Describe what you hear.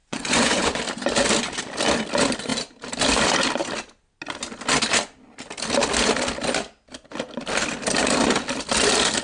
Sound effects > Objects / House appliances
Rummaging and handling kitchen utensils in a kitchen draw.